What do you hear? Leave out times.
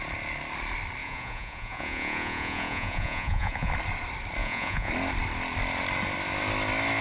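Yamaha WR450F's single-cylinder four-stroke dirt-bike engine revving up and down with the throttle while riding, with frequent knocks and thumps from the rough ground.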